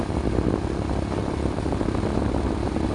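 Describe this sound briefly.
Motorcycle engine running steadily, heard from on board while riding.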